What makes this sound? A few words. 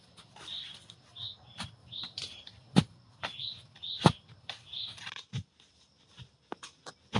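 bird, wooden poles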